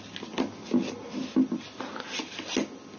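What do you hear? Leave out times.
Handling noise from hands holding and tapping a Redmi Note 8 Pro smartphone: scattered soft taps, rubs and rustles.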